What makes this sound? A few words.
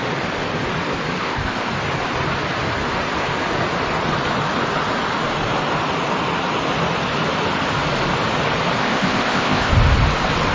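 river rapids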